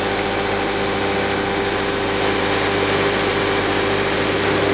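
Outboard motor on a small fishing boat running steadily at speed, a constant drone that holds one pitch throughout.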